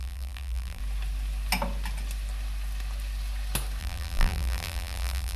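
Shredded chicken filling sizzling in a nonstick wok while a spatula stirs it, with sharp scrapes or knocks of the spatula against the pan about one and a half and three and a half seconds in.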